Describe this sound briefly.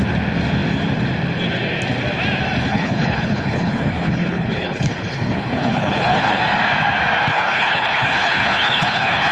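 Football stadium crowd noise during open play.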